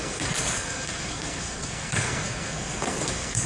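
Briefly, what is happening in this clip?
Volleyballs being struck and bouncing on a hardwood gym floor.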